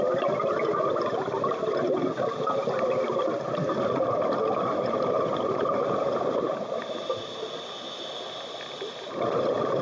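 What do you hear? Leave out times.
Scuba diver breathing through a regulator underwater.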